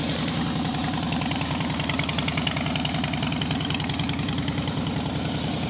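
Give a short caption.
2008 Harley-Davidson Rocker C's fuel-injected 96 cubic inch V-twin idling steadily through Vance & Hines Big Shots exhaust pipes.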